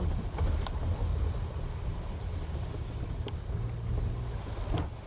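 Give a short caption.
Jeep engine running at low speed as it crawls through a shallow creek, with water splashing against the vehicle. A few knocks along the way.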